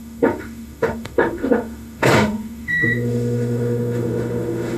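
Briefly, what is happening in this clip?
Microwave oven being set going.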